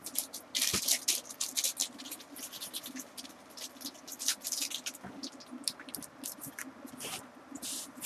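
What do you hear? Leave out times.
Irregular rustling, crinkling and light knocks of craft supplies and their packaging being picked up and handled, in quick uneven bursts.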